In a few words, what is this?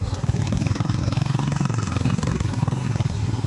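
motorcycle engine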